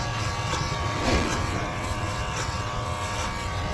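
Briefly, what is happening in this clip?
Electric hair clippers buzzing steadily as their blades cut short hair at the back and sides of the head.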